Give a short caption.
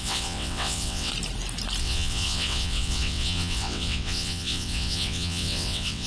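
Small egg-battered fish deep-frying in hot oil in a wide metal pan: a dense, steady sizzle with many crackling pops.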